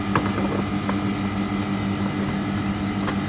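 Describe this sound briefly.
Carrier 38QCA065 outdoor condensing unit, about 30 years old, running steadily with its compressor and condenser fan on: a constant low hum.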